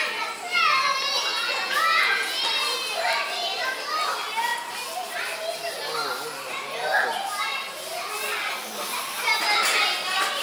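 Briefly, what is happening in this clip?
Children playing.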